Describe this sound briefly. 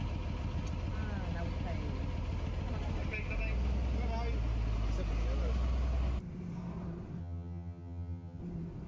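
Truck engine idling, heard from inside the cab.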